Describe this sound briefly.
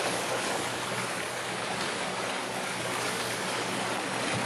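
Sea surf washing over shoreline rocks.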